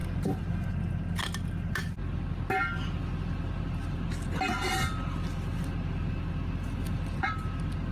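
A long steel tube clanking against a steel pipe sleeve as it is handled and seated upright: about six sharp metallic clanks, the two loudest, about two and a half and four and a half seconds in, ringing on briefly. A steady low hum runs underneath.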